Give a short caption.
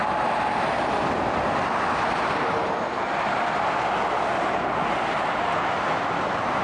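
Steady motorway traffic noise of lorries and cars passing at speed.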